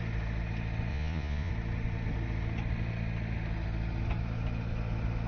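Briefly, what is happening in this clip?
Diesel engines of a Caterpillar 70B excavator and a Swaraj tractor running steadily.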